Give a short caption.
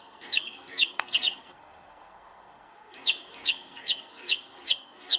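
Baby chick peeping.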